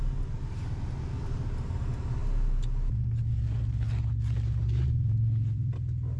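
Toyota Tacoma pickup's engine running with a steady low rumble. The engine note shifts about two and a half seconds in.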